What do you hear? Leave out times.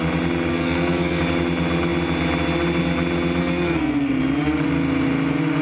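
Drone's electric motors and propellers whining steadily in flight, heard through the onboard camera.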